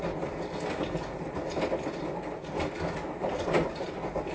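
Metal spatula scraping and tapping as cream frosting is spread over a layered cake, in short irregular strokes over a steady background noise.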